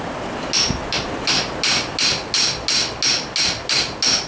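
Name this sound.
hammer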